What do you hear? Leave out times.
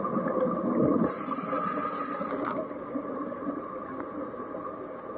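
Scuba diver breathing underwater through a regulator. Each breath is a short hiss on the inhale.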